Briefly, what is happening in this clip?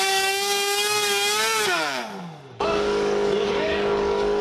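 Modified garden tractor engines running at high, steady revs under load while pulling a sled.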